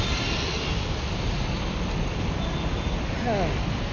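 Busy road traffic: a steady rumble of passing cars and motorbikes.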